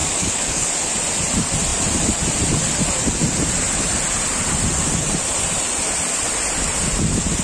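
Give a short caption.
Steady rush of water from a waterfall and small cascades spilling over rocks, with gusts of wind rumbling on the microphone.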